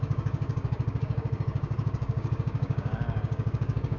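Small single-cylinder-style boat engine of a motorized bangka running steadily at a constant speed, its firing pulses coming evenly and rapidly.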